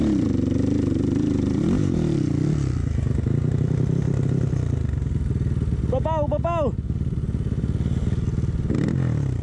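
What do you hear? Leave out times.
Kawasaki KLX trail bike's single-cylinder four-stroke engine running under load on a dirt trail, heard close from the bike, its revs rising and falling with the throttle.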